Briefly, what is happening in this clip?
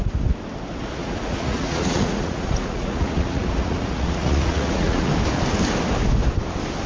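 Whitewater rapids rushing around a kayak.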